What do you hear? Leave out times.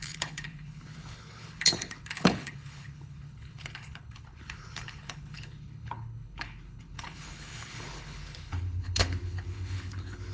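Scattered small metal clicks and clinks of hand tools and governor linkage parts being worked on a Briggs & Stratton V-twin lawn tractor engine.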